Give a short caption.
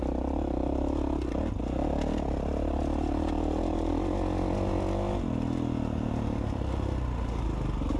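Dirt bike engine running under load while riding a gravel track, heard from on the bike itself. The engine note rises and falls repeatedly with the throttle, with some clatter and scraping underneath.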